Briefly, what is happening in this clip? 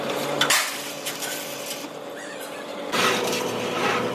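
Workshop metalworking noise: repeated knocks and clatter of tools on metal over a steady machine hum, the mix changing abruptly several times.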